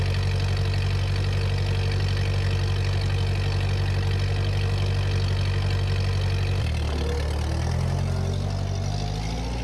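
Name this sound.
tractor engine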